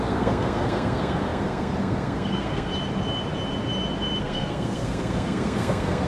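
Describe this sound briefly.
City transit bus engine idling with a steady low hum over constant street traffic noise.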